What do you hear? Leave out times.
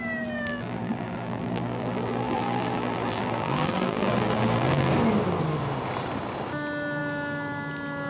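Fire truck sirens winding down in pitch.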